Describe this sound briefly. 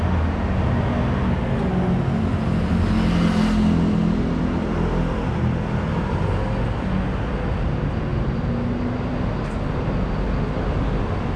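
Street traffic: a steady low engine rumble from road vehicles.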